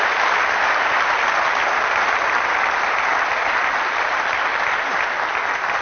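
Audience applauding steadily, the clapping easing slightly near the end.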